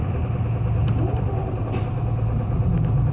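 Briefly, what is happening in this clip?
City bus running.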